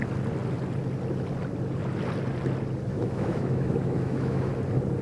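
A sailboat's engine running at a steady drone, with wind buffeting the microphone and water washing past the hull.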